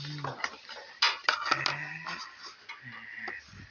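Clear plastic blister packaging of a toy kitchen set crinkling and crackling as it is handled, with small clicks and knocks from the plastic toy pans and utensils inside.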